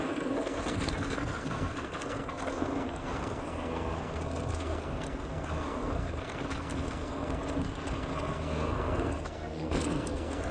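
Mountain bike rolling fast down a dirt trail: a steady rush of wind and tyre noise, with scattered clicks and rattles from the bike over the bumps.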